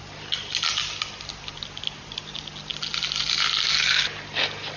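Crunching bites into the crust of a crispy deep-fried chicken wing: a quick run of sharp crackles about half a second to a second in, then a longer crunchy stretch around three to four seconds in and a few more crackles near the end. The crackle is the sign of a very crispy, double-fried coating.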